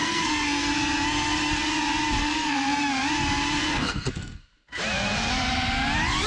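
Motors and propellers of a small indoor FPV drone whining steadily, the pitch shifting with the throttle. About four seconds in there is a short clatter and the motors cut out for a moment, then spin up again.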